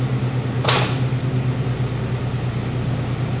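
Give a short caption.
Steady low machine hum.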